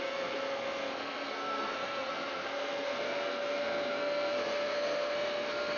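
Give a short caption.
Electric commuter train running on jointed rail, heard from the driver's cab: the traction motors and gears give a steady whine over the rumble of the wheels, its pitch rising slowly as the train gathers speed.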